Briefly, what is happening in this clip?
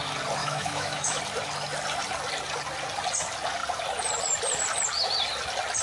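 Small stream trickling steadily over stones.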